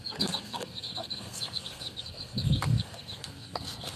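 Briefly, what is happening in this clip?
Kadaknath chicks peeping continuously in quick, high chirps, with a hen's low clucks now and then and scattered sharp clicks.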